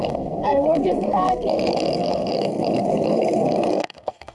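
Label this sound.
child's voice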